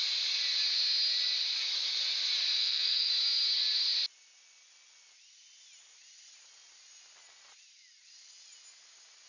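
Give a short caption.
Small angle grinder with a cut-off disc cutting cracks out of a cylinder head.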